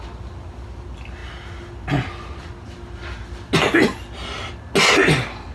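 A man coughing three times, each cough louder than the last, after inhaling a large vape hit.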